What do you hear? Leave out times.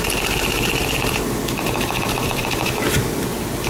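Rapid runs of key presses on two Gateron Ink Black Silent linear switches in a carbon plate, one lubed with liquid Teflon and one stock: soft, damped clacks in quick bursts with short pauses between. A high ring rides on the presses, which the uploader puts down to the stock switch's springs ringing like bells, where the lubed switch's spring is silent.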